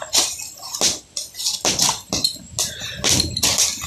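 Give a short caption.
Open wood fire crackling and popping under corn roasting in the husk.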